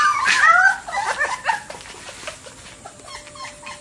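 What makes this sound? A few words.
puppy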